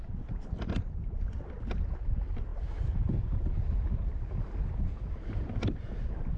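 Wind buffeting the microphone in a low, fluctuating rumble while out on the water in a kayak, with a handful of sharp knocks and splashes, the loudest about five and a half seconds in.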